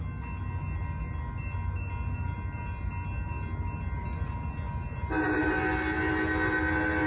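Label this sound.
train horn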